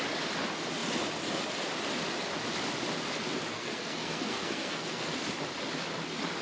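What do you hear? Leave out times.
Water rushing along a sailboat's hull under way, with wind buffeting the microphone and a low steady hum beneath from the boat's engine while motor sailing.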